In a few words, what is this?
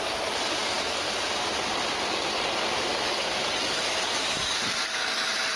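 model train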